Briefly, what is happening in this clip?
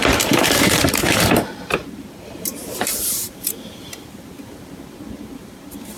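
Aluminium drink cans being handled and set down on a hard tabletop.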